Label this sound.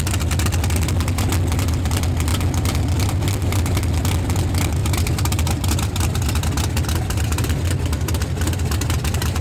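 car engine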